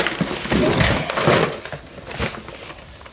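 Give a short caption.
Cardboard rustling and scraping as a boxed Lego set is slid out of a cardboard shipping box.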